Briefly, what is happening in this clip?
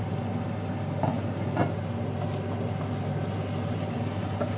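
Beef mince and onions sizzling as they brown in a stainless steel pot, stirred with a wooden spoon that clicks and knocks against the pot now and then, over a steady hum.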